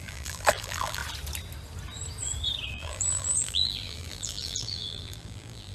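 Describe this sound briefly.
Wild birds chirping and calling, many short chirps.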